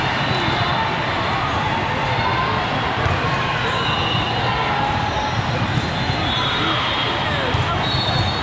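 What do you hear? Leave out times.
Steady din of a large hall full of volleyball courts: many people talking at once, balls bouncing and being struck, and short high squeaks coming again and again throughout.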